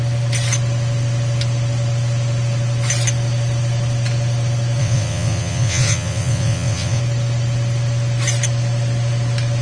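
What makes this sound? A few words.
pick-and-place machine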